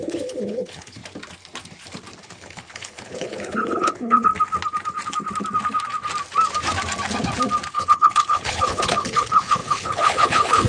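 Homing pigeons at a grain feeder: low cooing and the clicking of beaks pecking seed. From about three and a half seconds in, a long run of rapid, high, thin peeps, several a second, goes on steadily.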